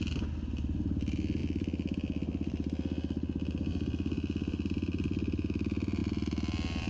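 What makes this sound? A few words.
motorcycle engine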